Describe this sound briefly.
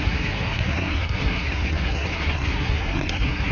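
Steady rain falling, an even hiss with a few faint drip ticks.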